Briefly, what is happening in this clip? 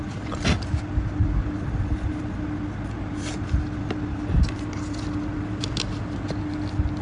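Hands shifting a clear plastic ruler and set square on paper over a tabletop, with scattered short clicks and taps, over a steady low hum.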